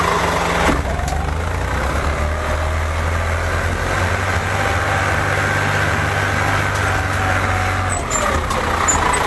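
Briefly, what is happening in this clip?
Tractor engine running under changing load.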